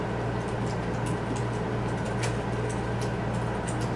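Soldering a battery wire into a bullet connector's solder cup with a soldering iron: scattered faint ticks and crackles of heated solder and flux, over a steady low hum.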